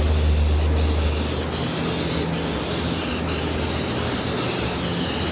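Hissing spray of a gloss check product being sprayed over freshly repaired car body panels, running steadily with brief breaks about once a second. The glossy coat is put on to show up any waves or lines left in the bodywork.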